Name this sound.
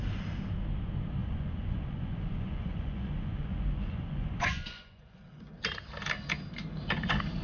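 air rifle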